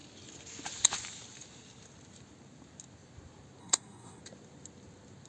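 Small garden scissors snipping berries out of a tight grape cluster: a few quiet sharp snips, about half a second in and again about three and a half seconds in, with faint rustling of the bunch being handled.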